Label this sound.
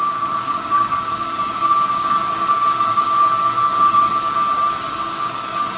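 metal lathe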